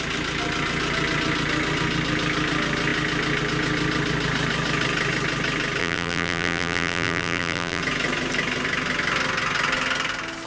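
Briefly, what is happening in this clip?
A combustion engine idling steadily.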